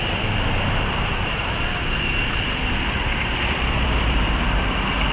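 Street traffic: cars driving past close by, a steady rush of engine and tyre noise whose low rumble swells about four seconds in as a car passes.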